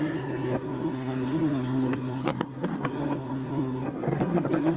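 Motorboat engine running steadily at cruising speed, a constant hum, with irregular knocks and bumps over it, most of them in the second half.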